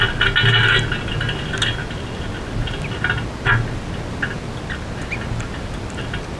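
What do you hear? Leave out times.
Crimson rosellas feeding on seed.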